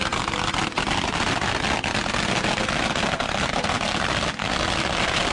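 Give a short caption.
Long strings of firecrackers (bianpao) going off in a loud, dense, unbroken crackle, lit to set fire to the pile of joss paper under the king boat.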